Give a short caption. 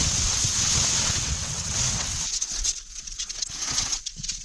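Nylon tent fabric rustling as it is shaken out and spread, with wind buffeting the microphone.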